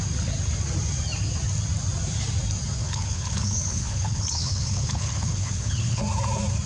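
Outdoor ambience: a steady high insect drone over a low rumble, with a few faint clicks. A short high chirp comes about three and a half seconds in, and a brief pitched animal call about six seconds in.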